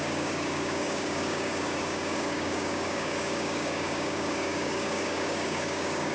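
Cummins VTA-28 diesel engine of a 600 kW generator set running steadily at constant speed. It is a V12 turbocharged aftercooled engine.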